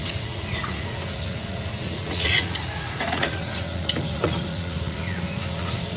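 Light clicks and taps of a metal spoon and dishes on a table, with one louder clatter about two and a half seconds in, over a low steady hum.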